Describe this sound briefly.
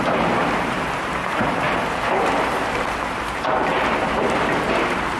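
Broken plate ice crunching and cracking against the steel hull of the thousand-foot laker Paul R. Tregurtha as it pushes through the iced-over ship canal: a steady rushing hiss broken by irregular sharp cracks.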